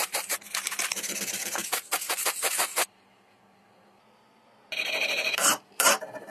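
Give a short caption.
Small metal parts rubbed by hand with an abrasive in rapid back-and-forth strokes.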